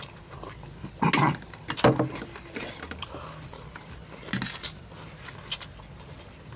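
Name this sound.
rooster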